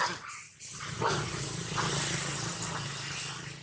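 Scuffle and cries of a frightened baby long-tailed macaque: a loud sharp burst at the start and a falling squeal about a second in, followed by a steady rustling rush of quick movement.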